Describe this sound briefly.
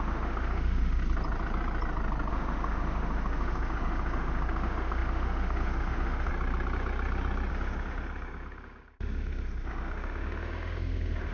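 Engine running steadily, its stacked tones drifting slowly up and down in pitch.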